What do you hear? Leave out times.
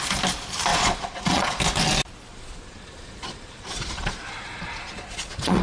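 Old lauan plywood and foam being pried up and torn off a motorhome roof.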